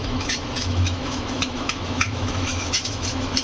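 Light, irregular clicks and scrapes of kitchen utensils handling a toasted sandwich: a wooden spatula on a nonstick tawa, then a pizza-cutter wheel on a steel plate, over a steady low hum.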